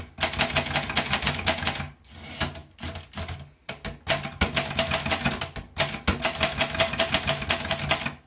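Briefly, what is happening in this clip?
Neckermann Brillant Junior portable manual typewriter being typed on: quick runs of keystroke clacks broken by short pauses.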